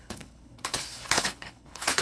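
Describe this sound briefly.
Worn paper sleeves of old 7-inch vinyl extended-play records rustling and crinkling as they are handled, in a handful of short, sharp bursts.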